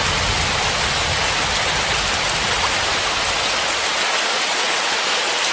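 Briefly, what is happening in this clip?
Steady rain falling on wet pavement, an even hiss.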